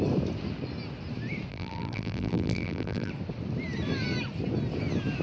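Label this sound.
wind noise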